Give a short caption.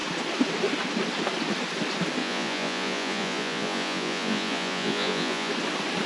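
River water flowing steadily, a continuous rushing and burbling.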